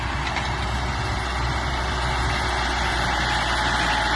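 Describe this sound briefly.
Front-loader farm tractor's diesel engine running as it pushes through deep snow.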